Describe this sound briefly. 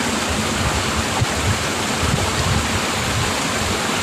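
Steady rush of water flowing through a small irrigation ditch, where water spills over a little culvert outlet.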